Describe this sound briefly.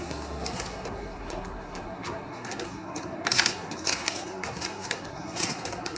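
Hard plastic toy parts of an Encore Omega Supreme clicking and knocking as a leg piece is handled and fitted on.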